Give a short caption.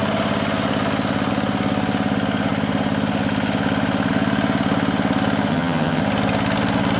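Two-wheel hand tractor's single-cylinder diesel engine running steadily as it drives a rotary tiller through a flooded, muddy rice paddy.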